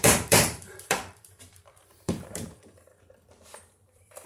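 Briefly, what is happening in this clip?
Hammer driving a cable staple into a wooden ceiling joist to hold electrical cable: a few light taps.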